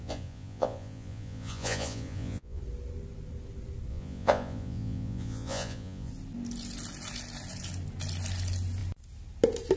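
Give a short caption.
Pieces of garlic, shallot, candlenut and chili dropping into an empty plastic blender jug, making a few separate light knocks.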